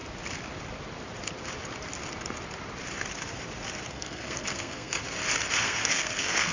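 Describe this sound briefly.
Breath blown in long soft hisses onto smouldering charcoal and dry-leaf tinder to nurse the ember into flame.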